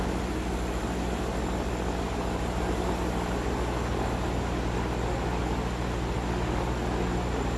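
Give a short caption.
50W CO2 laser engraver-cutter running a cutting pass at 60% laser power around an engraved wooden board: a steady mechanical hum and whir.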